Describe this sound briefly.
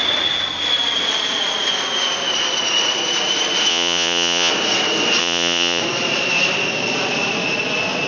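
A USAF B-52H Stratofortress's eight TF33 turbofan engines in a flyover, loud and steady, with a high whine that slowly drops in pitch as the bomber passes overhead and moves away.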